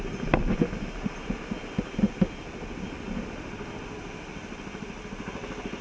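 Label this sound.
helicopter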